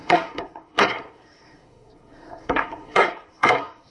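Rubber mallet striking a wooden chair leg and rail: a run of sharp knocks, a pause of about a second and a half, then a steadier run of blows about two a second. The blows are driving apart a loose glued joint that is also held by nails.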